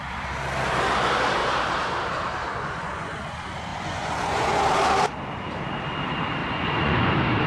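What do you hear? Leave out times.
Jet airliner engines at takeoff thrust, a dense steady roar with a high whine that slowly falls in pitch as the aircraft climbs past. The roar swells and fades several times.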